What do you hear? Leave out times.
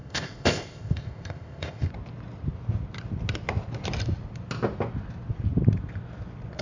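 Steel clutch parts and a snap ring clinking and scraping as they are worked out of a Ford 4R70W automatic transmission's reverse clutch drum by hand: scattered, irregular metal clicks and knocks.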